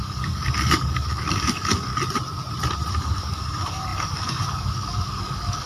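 A small hand scoop scraping into a heap of garden soil and sand and tipping it into a plastic polybag, with a few short scrapes and knocks in the first three seconds, over a steady low rumble.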